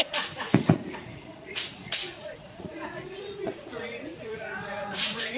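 Backyard consumer fireworks going off: a thump about half a second in and several short, sharp hissing cracks, with voices talking faintly.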